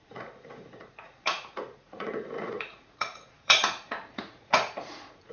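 Metal clinking and rattling from the exposed rocker arms and pushrods of an A-series 1098 engine's valve gear being worked by hand, with several sharp clinks, the loudest a little past the middle.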